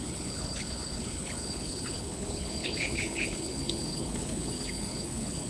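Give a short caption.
Insects trilling steadily at two high pitches.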